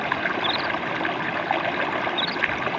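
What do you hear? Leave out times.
Water babbling and trickling steadily, as from a small stream.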